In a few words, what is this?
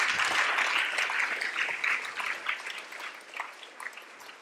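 applause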